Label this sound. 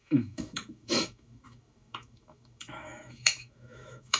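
spoon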